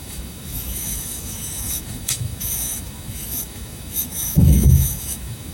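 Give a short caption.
Ticonderoga pencil writing on paper on a desk: faint, scratchy strokes.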